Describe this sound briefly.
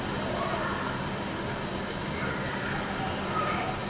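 Steady hiss from a Wilesco D10 toy steam engine's fuel-tablet-fired boiler as its water comes to the boil with the valve closed and pressure building, with faint squeaks and a few sharp clicks.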